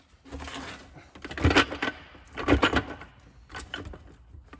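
Metal clunks and clatter of gear clusters and steel selector forks being handled and settled in a VW 02M six-speed gearbox's aluminium case, with two louder knocks about a second apart near the middle.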